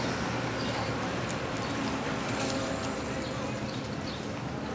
Santiago de Cuba, calle Alameda, near bus terminal